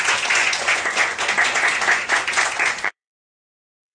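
Audience applauding with dense, continuous clapping that cuts off abruptly about three seconds in.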